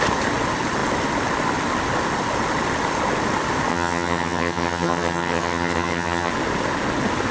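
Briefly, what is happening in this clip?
A small creek cascade, its water rushing with a steady, even wash.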